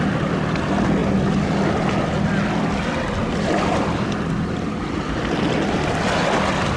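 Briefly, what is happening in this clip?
Wind buffeting the microphone in several gusts, with waves washing and a steady low hum from the passing general cargo ship's engine.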